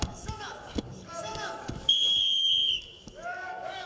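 Referee's whistle blown once, a steady shrill blast of about a second, stopping the action. Before it come a few thuds of the wrestlers hitting the mat, amid shouts from coaches and the crowd.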